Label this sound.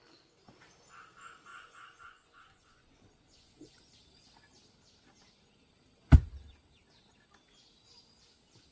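knocks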